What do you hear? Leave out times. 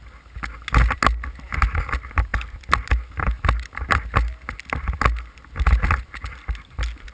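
Rapid, irregular buffeting of wind and powder snow on the camera's microphone while a snowmobile ploughs through deep snow, with heavy low rumble under the gusts and no clear engine note.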